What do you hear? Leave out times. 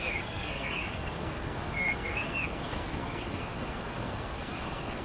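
Birds chirping over a steady outdoor rush with a low rumble.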